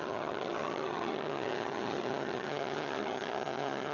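Engines of IMCA Modified dirt-track race cars running together as a pack during the race, a steady, gently wavering drone heard from across the track.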